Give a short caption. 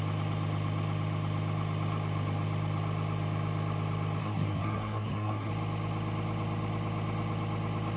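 2003 Dodge Ram's 5.9-litre Cummins inline-six turbo-diesel idling steadily, heard from inside the cab, shortly after a cold start at about −16 °C with no block heater.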